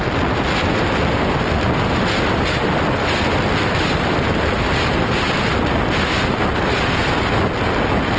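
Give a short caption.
Steady loud rush of airflow buffeting the microphone of a camera mounted under the wing of a ParkZone Habu electric ducted-fan RC jet in flight.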